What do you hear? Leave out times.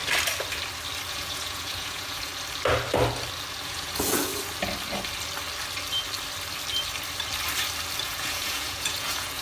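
Sweet potato greens sizzling in a hot stainless steel pot as they stir-fry, a steady hiss with scattered sharp pops and crackles.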